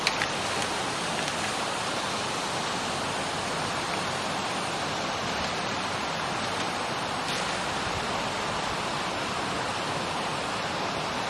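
Steady, even rushing noise with no distinct events, dipping briefly at the very start.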